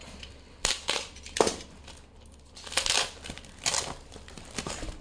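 Product packaging crinkling and rustling by hand as it is opened, in about five irregular bursts with short pauses between them.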